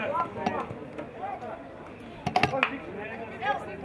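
Players shouting calls to each other across an open football pitch, with a quick cluster of sharp knocks about two and a half seconds in.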